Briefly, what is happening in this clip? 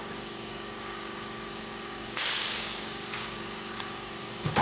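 Air-hydraulic pop-rivet gun pulling a rivet.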